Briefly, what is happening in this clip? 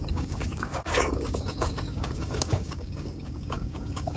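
Close-up eating sounds of golgappa (pani puri): crisp fried shells crunching and wet chewing in irregular, closely spaced crunches, played at double speed.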